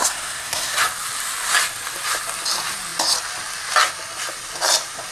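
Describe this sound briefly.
Metal spoon stirring and scraping ivy gourd slices around an aluminium kadai, clicking against the pan over a low sizzle of frying.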